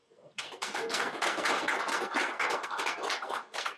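Audience applauding: many hands clapping together, starting about half a second in and thinning out near the end.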